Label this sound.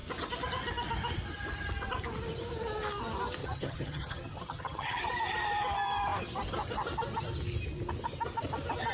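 rooster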